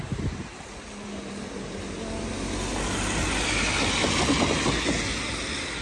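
A road vehicle drives past: its tyre and engine noise grows louder to a peak about four to five seconds in, then fades.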